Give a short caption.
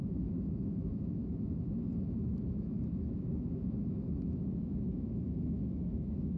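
Steady, loud low rumble of a Southwest Airlines Boeing 737's jet engines and airflow, heard from inside the cabin during takeoff.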